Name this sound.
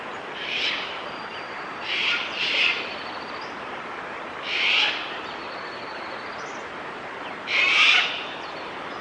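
shrike-thrush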